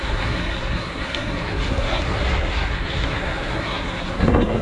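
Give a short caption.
Wind buffeting the microphone of a camera carried on a moving bicycle, a steady loud low rumble.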